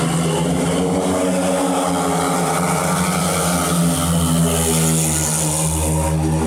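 Four speedway motorcycles, 500 cc single-cylinder methanol engines, racing in a pack around the shale track, a steady engine note at full throttle.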